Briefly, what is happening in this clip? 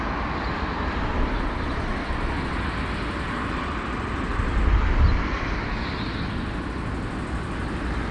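Airbus A340's jet engines running at taxi.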